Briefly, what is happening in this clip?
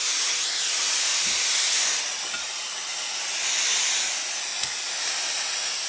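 Gas torch flame hissing steadily while it heats a spent rifle-casing lug to flow solder onto a cable.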